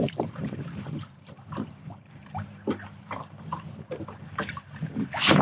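Small wind-driven waves slapping and lapping against a plastic kayak hull, with wind buffeting the microphone and scattered little ticks. A louder burst of noise comes near the end.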